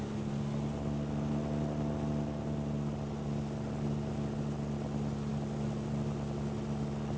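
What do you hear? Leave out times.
Titan Tornado II light aircraft's engine and propeller heard from inside the cockpit, holding a steady drone.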